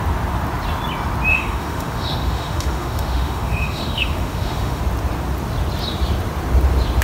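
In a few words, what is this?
bird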